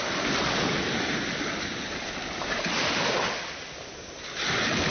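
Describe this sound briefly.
Small waves breaking and washing up a sandy beach in repeated surges of rushing water.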